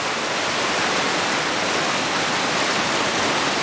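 River whitewater rapid rushing over rocks: a steady, even rush of water.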